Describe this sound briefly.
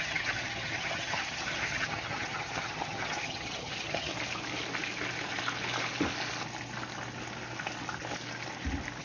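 Two turmeric-coated fish laid into hot oil in a stainless steel frying pan.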